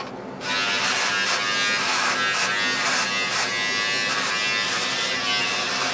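Remington electric beard trimmer switching on about half a second in, then buzzing steadily as it is run up the neck through beard hair.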